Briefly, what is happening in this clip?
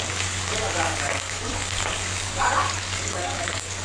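Chopped onion sizzling in hot oil in a metal kadhai, stirred and scraped with a slotted spatula.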